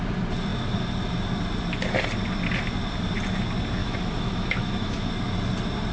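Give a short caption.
A steady mechanical hum in a home kitchen.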